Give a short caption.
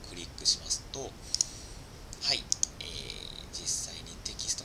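Soft, half-whispered muttering with breathy hiss, broken by a few sharp computer mouse clicks, some in quick pairs, as a header style is chosen from a menu.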